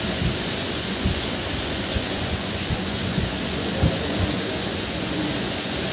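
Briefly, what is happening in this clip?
Heavy rain falling steadily on paving and foliage, a constant hiss.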